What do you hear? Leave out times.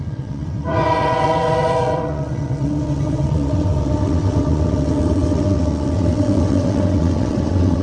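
Freight train led by GE AC4400CW diesel-electric locomotives.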